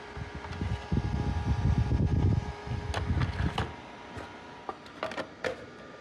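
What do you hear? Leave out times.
Small evaporative air cooler's fan running with a steady whine.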